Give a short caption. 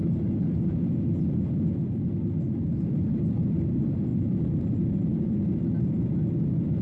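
Steady, loud low rumble of a Boeing 737-800 heard inside the cabin at takeoff.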